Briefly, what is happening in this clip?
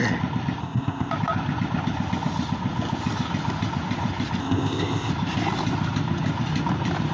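A small engine idling steadily with a rapid, even beat.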